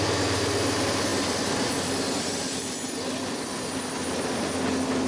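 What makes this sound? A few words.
freight train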